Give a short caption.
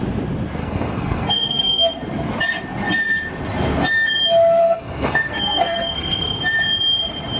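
Manchester Metrolink M5000 tram wheels squealing on a tight street curve: a high steady squeal that comes and goes with several sharp knocks.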